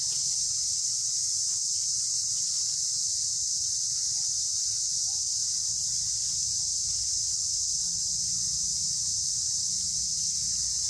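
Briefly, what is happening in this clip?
A steady, high-pitched chorus of insects, an unbroken shrill drone.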